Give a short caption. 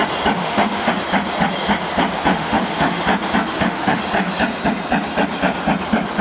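Steam locomotive 70000 Britannia, a two-cylinder BR Standard Class 7 Pacific, working hard at low speed up a gradient: loud, evenly spaced exhaust beats with a hiss of steam.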